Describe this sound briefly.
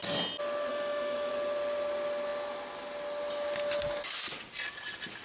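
Hammer blows on the steel parts of a homemade railway wheel as they are knocked together: quick runs of sharp strikes with pauses between, and the steel ringing after the blows.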